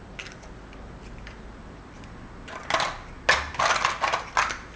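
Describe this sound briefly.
Large plastic Mega Bloks First Builders blocks clattering and clicking as they are handled and pressed together onto a stack. The clicks come in three bursts of rapid knocks with a few single clicks between them.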